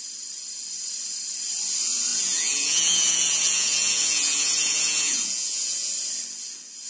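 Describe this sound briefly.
3D-printed compressed-air turbine running on about 5 bar.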